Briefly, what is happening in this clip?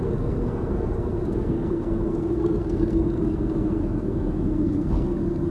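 Car engine and tyre noise heard from inside the cabin while driving, a steady low hum.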